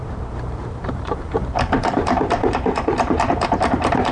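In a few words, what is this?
nut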